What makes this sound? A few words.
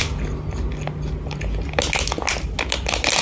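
wrapper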